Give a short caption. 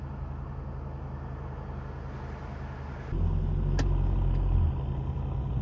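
Aston Martin V12 test cars idling and being revved.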